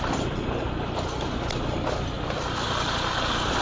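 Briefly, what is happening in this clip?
Motorcycle in motion: its engine runs steadily as a low drone under a haze of road and wind noise.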